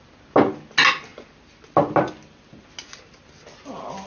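Metal spoon clinking and scraping against a glass serving platter, in four sharp clinks: one about half a second in, one a second in, and two close together about two seconds in.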